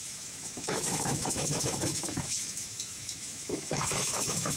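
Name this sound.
scratching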